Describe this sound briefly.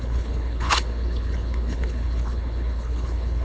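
Cardboard box and plastic-wrapped accessories being handled.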